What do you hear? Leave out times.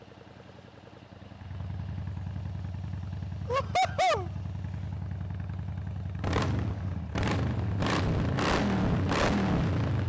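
Harley-Davidson Dyna V-twin with a new Jekill & Hyde valve exhaust, started for the first time.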